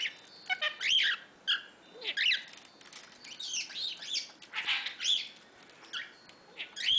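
Blue budgerigar chattering: a quick run of short squeaky chirps and warbles that glide up and down in pitch, in little phrases with brief pauses between them.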